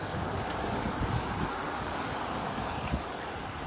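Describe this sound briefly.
Street traffic on a wet, slushy road: tyres hissing through water as cars go by.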